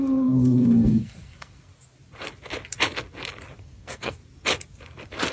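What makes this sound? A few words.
cat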